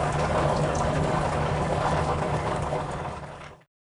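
Water trickling and dripping from a burst water balloon slung in a net. The sound is steady, with faint drip ticks, then fades and stops shortly before the end.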